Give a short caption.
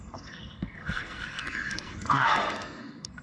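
Small birds chirping in short, high notes.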